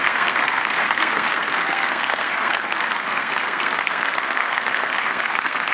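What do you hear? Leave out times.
Audience applauding.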